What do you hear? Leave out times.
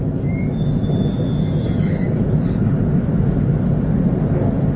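Siemens Inspiro metro train running along the line, heard from on board: a steady low rumble from the wheels and running gear.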